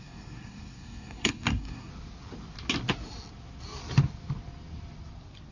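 RamBox bed-side storage bin on a Ram pickup being unlatched and opened: two quick pairs of sharp latch clicks, about one and a half and two and a half seconds in, then a brief rustle and a dull thump as the lid swings up.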